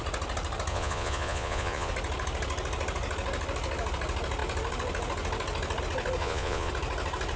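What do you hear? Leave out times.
Diesel tractor engines labouring at full load in a tug-of-war pull, a dense, steady, fast knocking run with no let-up.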